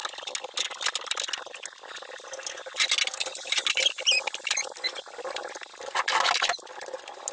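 Dusting a glass-topped nightstand by hand: a cloth and a fluffy duster rubbing and squeaking over the glass, with small clicks and knocks as things on it are handled, and a louder burst of handling noise about six seconds in.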